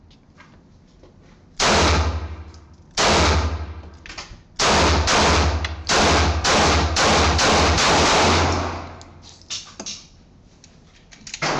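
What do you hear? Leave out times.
Small metallic clicks of 9mm cartridges being pressed into a pistol magazine.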